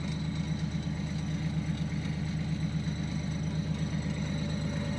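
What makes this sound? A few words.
tractor engine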